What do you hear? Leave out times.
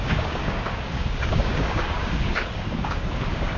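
Wind rumbling on the microphone, with small waves washing on a sandy shore underneath and a few faint clicks.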